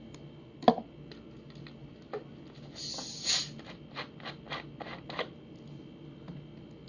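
Screw cap of a two-litre plastic soft-drink bottle being twisted open: a short fizzing hiss of escaping carbonation about three seconds in, followed by a run of small clicks as the cap turns. A sharp knock comes about a second in.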